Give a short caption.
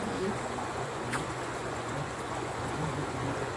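Steady rushing of flowing river water under a low hum.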